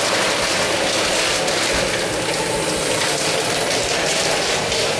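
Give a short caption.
Steady rushing kitchen noise.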